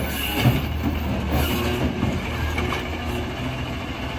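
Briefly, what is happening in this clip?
CNG Peterbilt 320 garbage truck's automated side-loader arm lifting and tipping a plastic recycling cart, with repeated clatters and knocks over the running engine and hydraulics.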